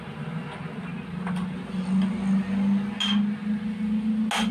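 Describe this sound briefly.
Hammer striking an impact screwdriver to loosen the screws of a radiator fan unit: about a dozen sharp metallic strikes at irregular intervals, some in quick pairs. A low wavering hum runs underneath.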